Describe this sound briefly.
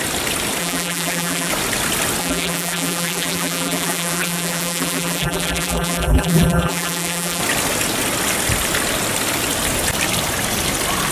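Steady trickle of running water flowing through a concrete channel.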